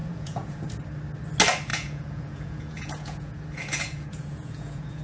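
Plastic toy kitchenware and toy food being handled: a few scattered clicks and light knocks, the loudest about one and a half seconds in, over a low steady hum.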